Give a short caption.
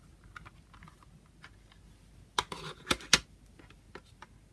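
Plastic CD jewel case being handled and opened: faint ticks.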